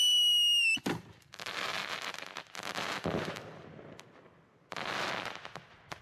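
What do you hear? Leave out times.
A three-stage firework.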